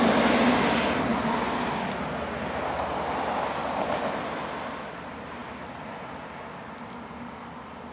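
Hawker Siddeley 748 turboprop airliner's twin Rolls-Royce Dart engines at takeoff power as it climbs away just after liftoff. The engine noise fades steadily as it recedes, dropping off further about four and a half seconds in.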